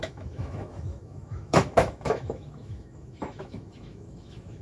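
Plastic knocks and clicks as a Yamaha Mio Gravis scooter's floorboard panel is worked loose and lifted off, with two sharp, loud knocks about one and a half seconds in.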